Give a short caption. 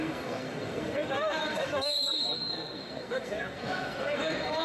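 Voices calling out in a large gymnasium hall during a wrestling bout, coaches and spectators shouting over one another.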